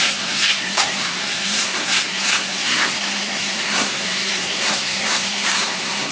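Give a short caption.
Water running from a garden hose into a plastic basin while hands scrub and rinse a skinned snake carcass.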